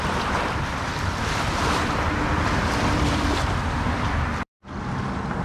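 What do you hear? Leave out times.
Wind buffeting the microphone over small waves lapping onto a shallow shoreline.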